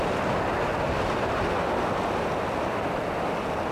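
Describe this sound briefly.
Steady rushing noise with no distinct events or tones.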